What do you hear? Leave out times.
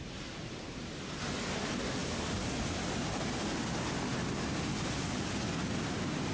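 Ocean surf rushing and washing, with wind buffeting the microphone.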